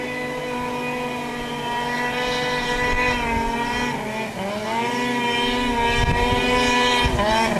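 Snowmobile engine running at high revs while skimming across open water. Its pitch holds steady, dips and climbs back about halfway through, then wavers down and up several times in quick throttle changes near the end.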